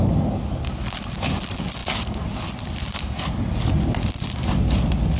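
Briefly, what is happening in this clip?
Clear slime with glitter mixed in being stretched, folded and kneaded by hand, giving many small sharp, irregular pops and crackles as it pulls apart and trapped air bursts.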